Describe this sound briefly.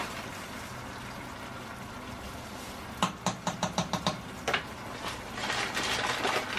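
Metal spoon clinking and scraping against a nonstick pan as a sauce is stirred.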